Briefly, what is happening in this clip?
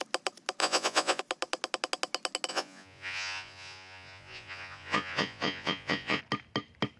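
Forged steel axe blade chopping leafy greens against a wooden block: rapid, even knocks of the blade striking the wood.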